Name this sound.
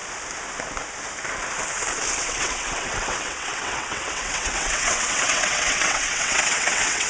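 waterfall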